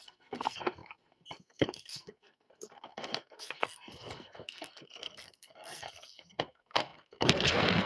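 A toy figure's packaging being handled and opened: irregular scrapes, taps and rustles of the cardboard box and its insert, then a loud crinkling of a clear plastic bag near the end.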